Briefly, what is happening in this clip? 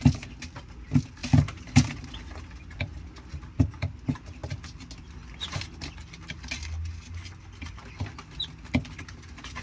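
Young chicks peeping in short high runs.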